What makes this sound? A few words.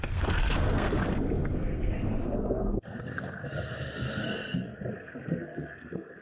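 water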